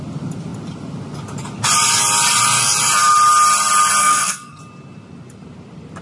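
A handheld power tool, most like an impact wrench, runs for just under three seconds as it drives a bolt at the top of a steel gantry. It starts and stops abruptly.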